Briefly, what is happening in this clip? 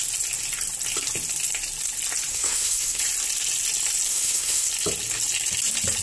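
Oil sizzling faintly and steadily in a frying pan where pieces of beef have been browned.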